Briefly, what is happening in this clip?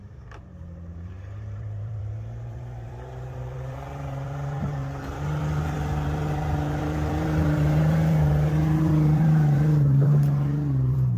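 Off-road Jeep engines working in snow.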